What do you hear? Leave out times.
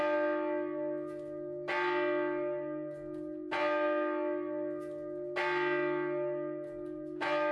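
A swinging church bell starts ringing.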